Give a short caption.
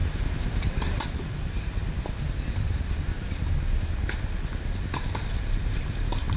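Tennis rally on a hard court: a few sharp racket-on-ball hits.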